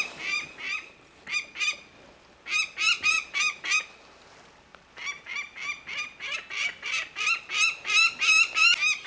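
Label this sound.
peregrine falcon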